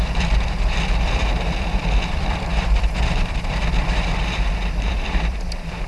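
Wind rushing and buffeting over a helmet-mounted microphone, with the tyres rolling on asphalt, as a motorcycle coasts downhill with its engine switched off. The rush eases over the last couple of seconds as the bike slows.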